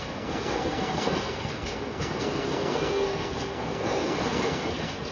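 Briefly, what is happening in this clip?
A freight train of tank wagons rolling past close by.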